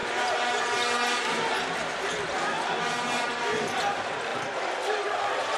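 A basketball being dribbled on a hardwood court under a steady din of arena crowd noise.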